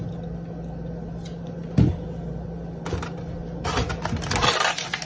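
Kitchen clean-up handling noises over a steady low hum: a single thump about two seconds in, then a couple of seconds of clattering and rustling near the end.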